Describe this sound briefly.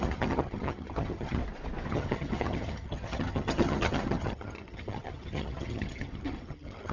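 Mountain bike being ridden over a rough trail.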